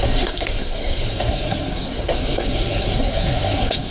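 A few light clicks and taps of metal and plastic as a control cable end is worked into a Yamaha 704 binnacle control box, over a steady low hum.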